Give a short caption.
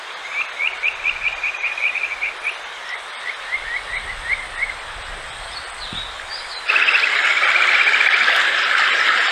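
Kajika frogs (Japanese stream frog, Buergeria buergeri) calling: runs of short, high, whistle-like pulsed notes over the steady rush of a stream.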